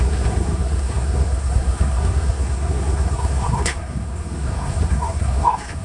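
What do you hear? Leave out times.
Steady low rumble of an EMD GT36HCW diesel locomotive's two-stroke V16 engine and running gear, heard from inside the cab while the train is under way.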